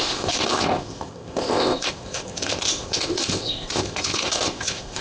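Clear plastic toy packaging and a cardboard box being opened and handled: irregular crinkles, rustles and small clicks, busiest in the first second.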